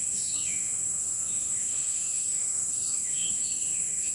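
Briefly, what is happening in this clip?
A steady high-pitched insect drone, with birds calling over it in many short sweeping chirps and brief trills.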